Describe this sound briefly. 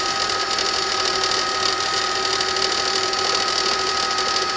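Helicopter cabin noise: the engine and rotors make a steady hum with a constant high whine.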